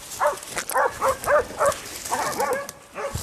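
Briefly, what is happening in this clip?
Spitz hunting dog barking in fast, high-pitched strings.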